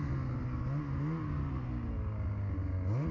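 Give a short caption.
Snowmobile engine under constantly changing throttle.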